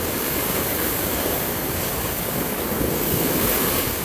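Sea surf washing against a rocky shore, with wind buffeting the microphone in a steady low rumble.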